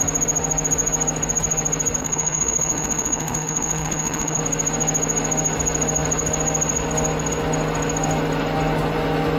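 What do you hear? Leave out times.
Bernardo mini metal lathe cutting metal: motor and spindle running with a steady high whine over the rough sound of the cut.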